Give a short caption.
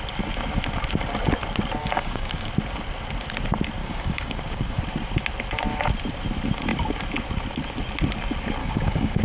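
Underwater coral-reef ambience: irregular sharp clicks and crackles over a steady hiss, with a few louder single clicks scattered through.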